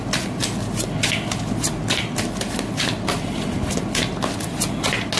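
Tarot cards being shuffled by hand, a steady run of quick, irregular card clicks and slaps.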